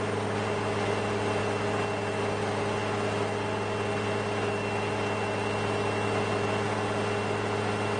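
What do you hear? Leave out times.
Diesel engine of a Komatsu GD505A motor grader running at a steady, unchanging speed, heard close to its exhaust stack: a steady low hum with a faint high whine above it.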